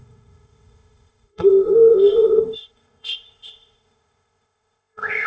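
Telephone ringback tone: a single steady beep about a second long while an outgoing call rings out.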